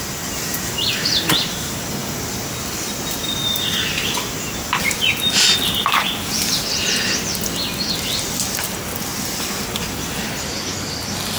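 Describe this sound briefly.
Birds chirping intermittently over a steady outdoor background hiss, with a few sharp clicks in between.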